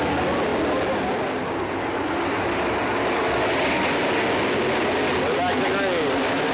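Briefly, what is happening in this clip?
Several dirt modified race cars' V8 engines running together as the cars circle the dirt track, a steady, continuous engine noise.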